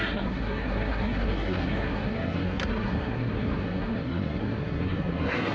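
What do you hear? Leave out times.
Bus engine running with road noise, heard from inside the driver's cab while driving slowly in traffic.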